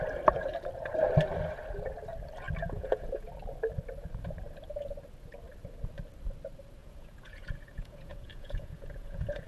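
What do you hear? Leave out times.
Underwater pool sound picked up by a GoPro: a splash as the camera goes under.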